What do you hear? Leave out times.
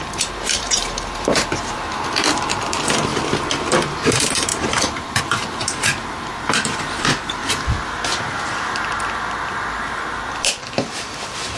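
Irregular sharp clicks and knocks of expansion cards and RAM modules being pulled out of and pushed into the slots of a Socket 4 Pentium motherboard.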